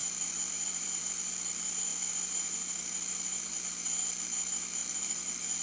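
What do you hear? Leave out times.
Hydro-Tek SC series pressure washer running steadily, a constant machine drone with a high whine.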